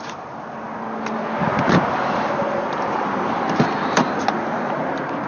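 Car door sounds: one loud thump about one and a half seconds in, like a door being shut, followed by two lighter clicks over the next few seconds.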